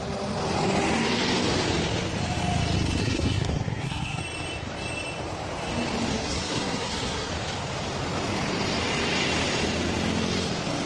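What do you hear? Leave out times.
Loaded diesel trucks passing on a highway: engine drone and tyre noise swell as each one goes by, several times, over steady traffic.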